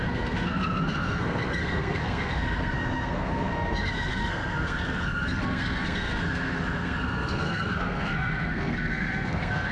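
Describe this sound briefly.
Electric go-kart driving fast on an indoor track, heard from on board: a steady motor hum with tyres squealing and skidding through the corners.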